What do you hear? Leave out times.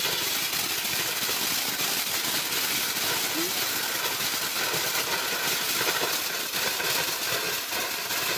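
Ground firework battery of 25 mm fountain tubes spewing red stars with a loud, steady hiss.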